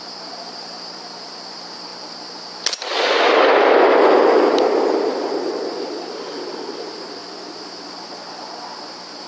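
A single 6.5 Grendel rifle shot, a sharp crack about two and a half seconds in. A rush of noise follows at once, swells for about a second and fades away over the next few seconds. A steady high insect chorus runs underneath.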